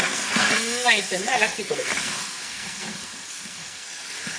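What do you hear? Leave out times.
Hot oil sizzling in a copper biriyani pot as mutton masala is stirred with a metal ladle.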